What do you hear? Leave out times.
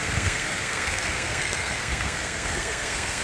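Heavy rain falling on ground, roofs and standing water: a steady hiss, with a few sharper single taps.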